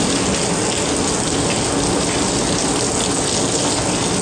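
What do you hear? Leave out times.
Steady rain falling, a dense patter of drops over a constant wash of noise.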